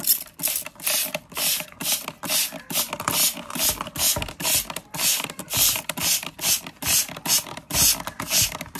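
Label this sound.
spray bottle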